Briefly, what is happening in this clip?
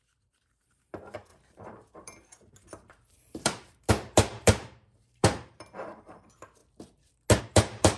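Hammer tapping a small chisel to drive a brass bushing out of a Ford 4R100 sun gear.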